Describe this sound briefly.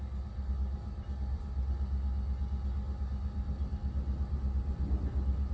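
Union Pacific diesel locomotive approaching: a low rumble of engine and wheels that grows steadily louder.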